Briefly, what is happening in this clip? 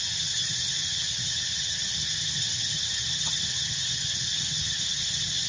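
Loud, steady insect chorus: a constant shrill drone at several pitches that never lets up.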